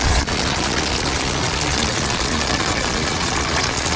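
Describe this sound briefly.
Chopped steak, onions and green peppers sizzling steadily in a skillet as they simmer.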